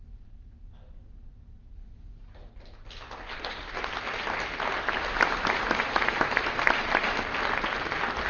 inside the ranga shankar theatre during the attakkalari festival - here: applaus after a performance
international city scapes - social ambiences, art spaces and topographic field recordings
Bengaluru, Karnataka, India, 15 February 2011